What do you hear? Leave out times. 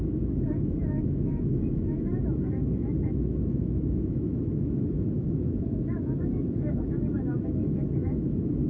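Steady jet-airliner cabin noise, a loud low roar of engines and airflow heard from a window seat. Faint, unintelligible voices come and go beneath it.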